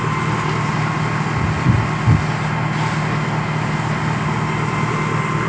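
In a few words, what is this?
engine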